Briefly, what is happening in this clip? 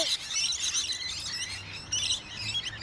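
Rainbow lorikeets fighting, giving a continuous shrill, harsh screeching chatter.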